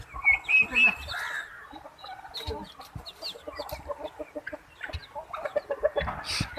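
Nepali native hens clucking as they forage. The loudest calls come about half a second to a second in, followed by quick runs of short low clucks, about five a second.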